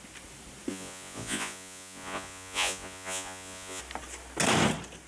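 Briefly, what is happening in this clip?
A few soft footsteps.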